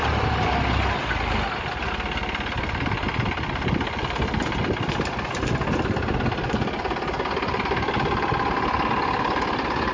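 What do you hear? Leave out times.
Massey Ferguson 9500 tractor's diesel engine running steadily under load while it pulls a rotavator through the soil.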